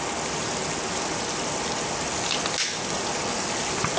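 Steady fizzing and bubbling of hydrogen rising from aluminum granules reacting with hot water and a catalytic carbon, with a few sharp clicks past the middle, the last one the loudest.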